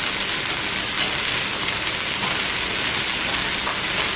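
Meat, seafood and vegetables sizzling in butter on a Lao BBQ griddle: a steady crackling hiss with a few small pops.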